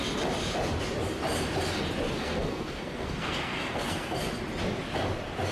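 Container flat wagons of a freight train rolling past, their wheels clattering over the rail joints in clusters that recur every second or two as each bogie passes.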